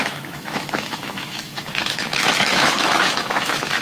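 Clear plastic bag crinkling as it is handled and opened, a rapid scatter of crackles that gets busier and louder about halfway through.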